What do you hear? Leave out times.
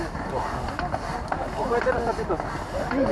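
People talking, too indistinct to make out, with occasional sharp clicks.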